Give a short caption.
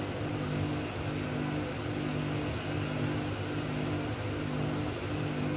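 Coffee roaster's cooling tray running: motor-driven stirring arms sweep freshly roasted coffee beans around the tray, a steady mechanical hum with the rush and rustle of beans and cooling air. This is the cooling stage just after the beans are dropped from the drum.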